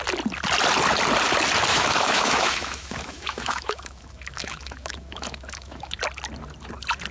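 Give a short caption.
Water splashing and sloshing as a plastic toy motorcycle is swished by hand through muddy water.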